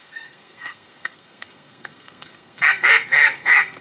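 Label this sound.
duck call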